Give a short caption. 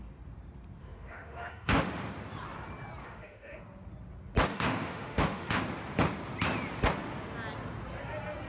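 Blank gunshots from Old West gunfight reenactors.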